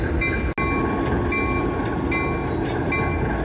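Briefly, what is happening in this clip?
ALCO RS-1 road switcher's turbocharged six-cylinder 539 diesel working under load as it pulls a train of loaded aggregate hopper cars, with the rolling rumble of the cars and a regular clicking from the train.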